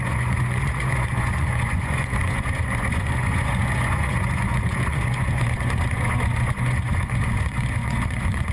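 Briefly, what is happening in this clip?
Suzuki SV650's 90-degree V-twin engine running hard at racing speed, revs climbing and dropping several times through the gears and corners.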